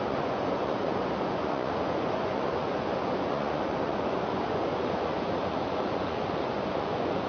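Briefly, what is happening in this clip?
Steady rush of river current flowing over rippled shallows, an even noise that does not change.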